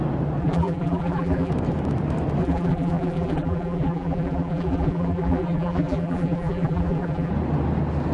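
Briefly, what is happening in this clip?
Airliner cabin noise in flight: a loud, steady low roar of engines and airflow.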